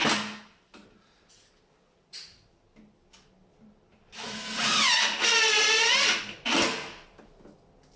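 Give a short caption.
Cordless drill-driver with a PZ2 screwdriver bit driving screws in three short runs.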